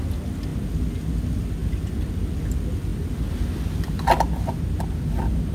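Sterile water poured faintly from a small plastic cup into a container on a sterile field, with a single sharp clack about four seconds in and a few lighter taps after it.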